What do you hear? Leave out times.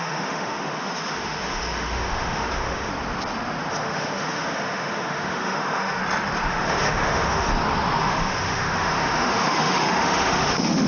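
Steady street background noise with handling sounds.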